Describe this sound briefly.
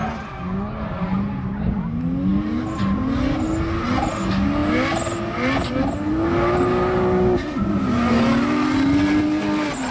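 Two drift cars sliding in tandem, their engines revving up and down on and off the throttle while the tyres screech through the corners.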